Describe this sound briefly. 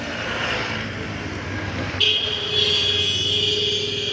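Road traffic on a bridge: a car passes close by.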